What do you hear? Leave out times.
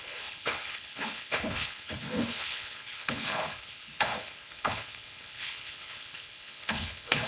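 Pork pieces sizzling in oil in a frying pan, with a spatula scraping and knocking against the pan at irregular intervals as the meat is stirred.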